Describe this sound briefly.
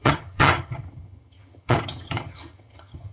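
A child chewing a mouthful of raw apple close to the microphone.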